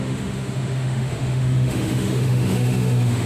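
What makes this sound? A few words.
engine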